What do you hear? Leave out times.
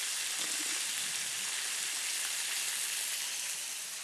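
Battered cod pieces sizzling in hot oil in a frying pan, a steady frying hiss.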